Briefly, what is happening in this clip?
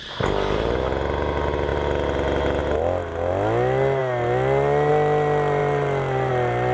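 Takyo TK-2P earth auger's 49 cc two-stroke engine running at a lower speed.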